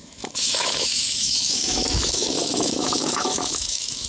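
Wood fire burning under a steaming pot of water: a steady hiss with scattered crackles, starting about half a second in.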